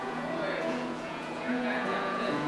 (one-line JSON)
{"title": "Taipei, Near ZhongShan Station, Subway guitarist", "date": "2009-07-11 09:04:00", "latitude": "25.05", "longitude": "121.52", "altitude": "11", "timezone": "Asia/Taipei"}